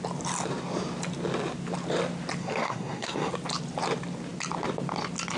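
A run of faint, irregular clicks and crunches close to the microphone, some twenty short ones spread unevenly.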